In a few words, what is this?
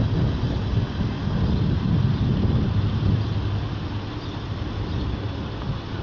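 convertible roof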